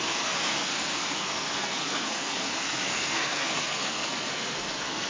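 Steady rushing road and wind noise of a moving car: an even hiss with no engine note standing out.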